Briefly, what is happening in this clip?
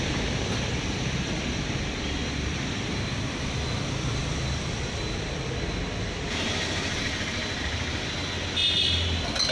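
Steady traffic and street noise.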